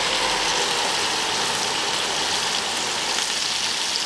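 Cheese-topped field mushrooms sizzling steadily on the hot grill plate of a Ninja Woodfire grill. A low hum cuts out within the first second.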